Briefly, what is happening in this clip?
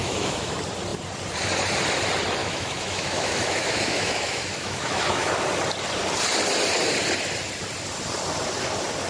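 Small waves breaking and washing up onto a sandy beach.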